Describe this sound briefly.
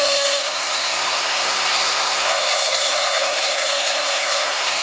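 Power band saw running steadily with a motor whine, its blade cutting a shape out of 10-gauge brass plate.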